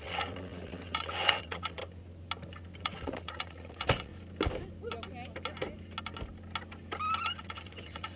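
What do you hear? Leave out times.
A racing sailboat underway: a steady low rumble of wind and water on the boat and camera, with indistinct crew voices.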